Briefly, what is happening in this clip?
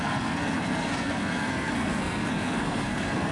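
Freight train's open hopper cars rolling past on steel wheels and rail, a loud, steady noise with no break.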